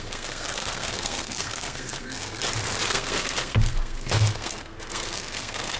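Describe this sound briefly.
Plastic packaging crinkling and rustling as a folded basketball jersey is worked back into its bag.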